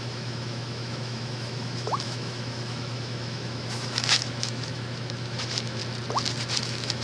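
Steady low hum over hiss, with a few faint clicks and taps, the loudest cluster about four seconds in, and two faint short squeaks.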